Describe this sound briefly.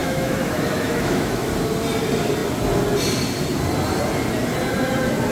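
Steady din of a busy buffet hall: a low, even rumble with indistinct murmuring voices underneath.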